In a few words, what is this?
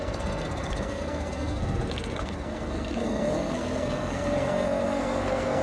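outboard motor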